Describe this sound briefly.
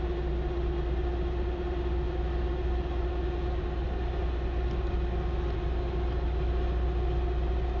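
A steady machinery drone: a constant mid-pitched hum with an overtone above it, over a heavy low rumble, never changing in pitch or level.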